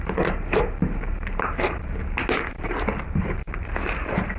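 Soft slime being kneaded and squeezed by hand, giving faint, irregular sticky clicks and crackles, about two or three a second.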